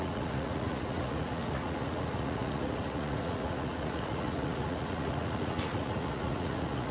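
Crane truck's diesel engine running steadily at an even speed, with no change in pitch.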